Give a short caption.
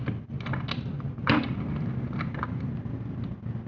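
Irregular light clicks and scrapes of a utility knife and small hand tools working on the outer jacket of a microphone cable.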